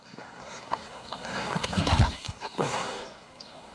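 Footsteps and rustling on a bark-chip slope as a small rock is thrown down into the gorge, with one sharp thud about two seconds in.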